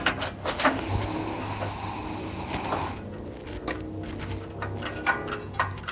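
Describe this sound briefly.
Small metal parts clicking and knocking as a carburetor is fitted back onto a Honda generator's engine by hand.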